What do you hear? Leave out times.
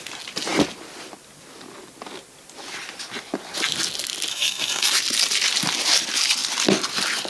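Crinkling, rustling and tearing of packaging as white protective sleeves and tape are pulled off the handles of a leather briefcase, broken by several sharp clicks and snaps.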